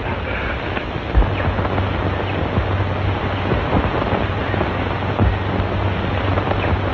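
Old optical film soundtrack running without dialogue: a steady hiss with a low hum, and scattered crackles and clicks, one sharper pop about one and a half seconds in.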